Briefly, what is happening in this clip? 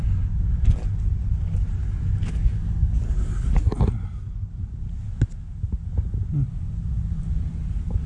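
A steady low rumble of wind on the microphone, with a few scattered crunching clicks of footsteps on gravel track ballast.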